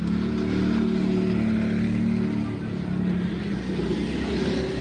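A motor vehicle engine running nearby: a steady hum that swells about a second in and eases off toward the end, as a vehicle passes.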